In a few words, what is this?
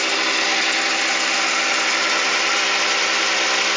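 snowmobile engine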